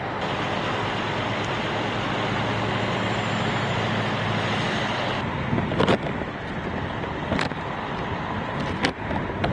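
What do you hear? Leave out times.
Road traffic.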